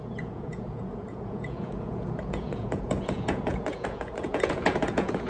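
Hand tobacco grinder being worked and scraped to get the ground pipe tobacco out of its teeth: a run of light clicks and rasps that grows busier about two and a half seconds in.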